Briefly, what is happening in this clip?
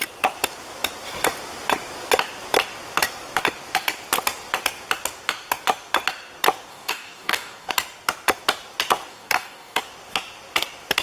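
Two hatchets chopping at wooden stakes held upright against a log.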